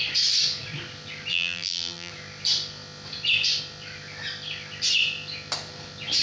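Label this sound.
bird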